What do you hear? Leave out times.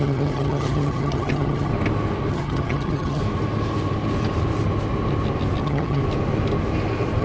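Inside a pickup truck's cab while it is driven slowly with a fifth-wheel camper in tow.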